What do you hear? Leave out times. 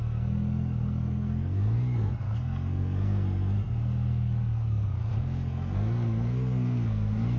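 Side-by-side UTV engine running just after starting, idling steadily with its pitch rising and falling a few times.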